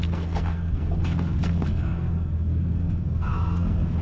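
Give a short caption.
Jet ski engine idling with a steady low hum.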